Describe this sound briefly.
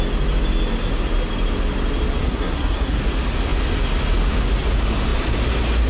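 Hong Kong double-decker electric tram running along the street, heard from aboard: a steady low rumble.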